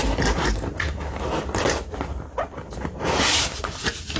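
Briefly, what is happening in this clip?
Hands handling small plastic toy accessories and their packaging.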